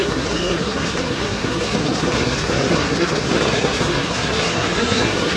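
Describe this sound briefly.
Kartar combine harvester running.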